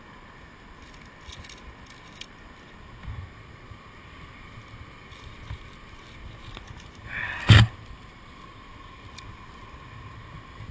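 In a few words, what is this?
chainsaw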